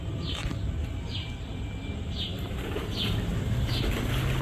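A small bird chirping over and over, one short falling chirp about every second, with a single sharp click about half a second in, over a steady low outdoor rumble.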